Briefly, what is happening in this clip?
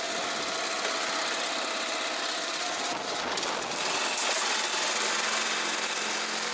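Small engine of a crawler-tracked pesticide sprayer running steadily as the machine travels.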